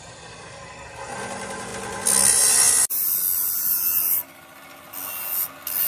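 Electric abrasive cut-off saw running with its disc spinning free, then a steel part pressed against the abrasive wheel in harsh grinding. The grinding starts about two seconds in and lasts about two seconds, then comes in two short bursts near the end.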